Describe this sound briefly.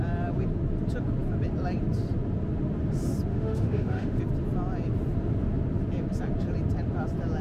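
Airliner cabin noise: a loud, steady low rumble, with faint chatter of other passengers over it.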